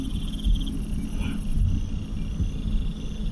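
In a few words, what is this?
insect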